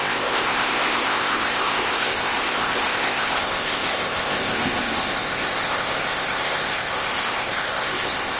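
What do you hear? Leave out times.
River water rushing steadily over rocks.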